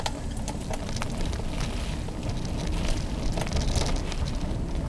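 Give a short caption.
Mountain bike riding fast on dirt singletrack: wind buffeting the camera microphone as a steady low rumble, with scattered clicks and rattles from the bike and tyres on the trail.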